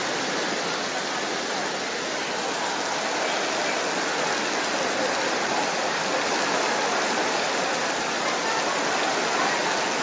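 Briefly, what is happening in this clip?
Heavy rain falling on flooded pavement and pouring off the edge of a tent canopy: a steady, dense hiss of splashing water with no let-up.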